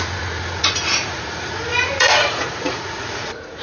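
Metal kitchenware clinking: a ladle tapping against an aluminium cooking pot, then a steel plate set down on the pot as a lid, with one loud clank and a brief metallic ring just after two seconds in.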